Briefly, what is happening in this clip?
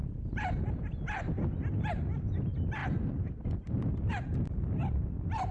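A dog barking repeatedly, about nine short, high barks, each dropping in pitch, over a steady low rumble of wind on the microphone.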